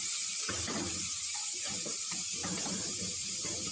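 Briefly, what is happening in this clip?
Chopped onions, tomatoes and spices sizzling in oil in a kadhai, with a steady hiss. Over it, a wooden spoon scrapes and knocks against the pan in quick, irregular stirring strokes as the masala is fried.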